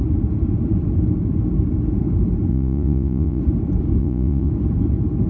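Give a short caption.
Steady cabin rumble of a Boeing 737-800 airliner, with the drone of its engines and air noise heard from inside the passenger cabin. It holds an even, unchanging level, with faint steady tones above the low rumble.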